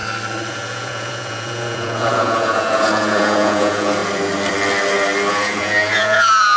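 Bench drill press running, its twist bit boring down through a cork. The cutting grows louder and rougher about two seconds in, and near the end the motor's pitch falls as it slows.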